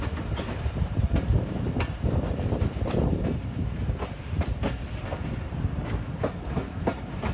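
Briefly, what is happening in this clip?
Passenger train running along the track, heard from an open window of a carriage: steady rumble with wheels clacking over rail joints.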